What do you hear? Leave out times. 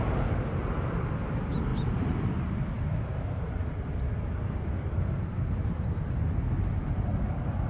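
Bombardier Global 6000 business jet's twin Rolls-Royce BR710 turbofans at take-off power as the jet lifts off and climbs away.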